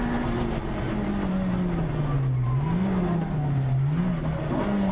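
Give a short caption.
Peugeot 106 S16's 1.6-litre 16-valve four-cylinder rally engine heard from inside the cabin at full throttle, running high and steady.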